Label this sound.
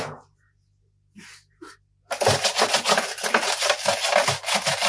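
wiping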